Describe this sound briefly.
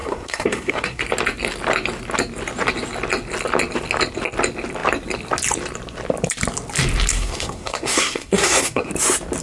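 Close-miked chewing and crunching of a crisp hash brown topped with mashed avocado, with many sharp crackles and wet mouth sounds throughout.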